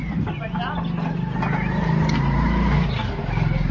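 Old stationary diesel engine with a heavy flywheel being hand-cranked, turning over with a low, steady drone that grows louder over the first three seconds as it spins up.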